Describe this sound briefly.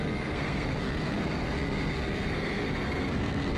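Syma X5C-1 quadcopter in flight, heard close up through its onboard camera's microphone: the steady whine of its four small brushed motors and propellers over dense rushing noise.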